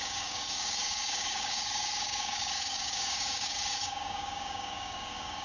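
Sandpaper held against a small wooden turning spinning on a lathe, making a steady hiss that stops abruptly about four seconds in. Under it the lathe keeps running with a steady high whine.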